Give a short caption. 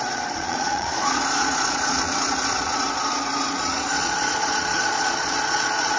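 200-watt friction-drive electric bicycle motor running with its roller pressed against the tyre, spinning the wheel.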